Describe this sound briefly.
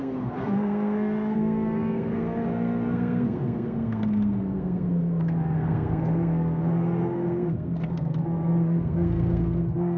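Honda Civic VTEC four-cylinder engine heard from inside the cabin at speed on track. Its note holds mostly steady with a few brief dips.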